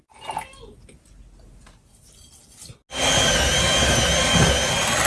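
Electric hand mixer beating butter in a glass bowl: it switches on about three seconds in and runs steadily with a high whine. Before that, faint clicks and knocks of the bowl and butter being handled.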